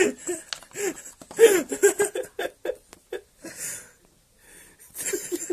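A person's voice in short, unintelligible bursts, with a few light clicks from a phone and its box being handled.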